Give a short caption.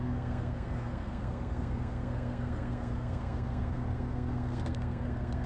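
Mitsubishi Fuso Aero Star city bus's inline-six turbo-diesel idling steadily, heard from inside the cabin as a low, even hum with the bus standing still.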